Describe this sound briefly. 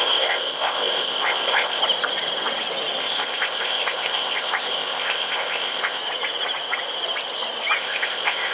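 Frogs and insects calling from a wetland: a steady, high-pitched pulsing trill.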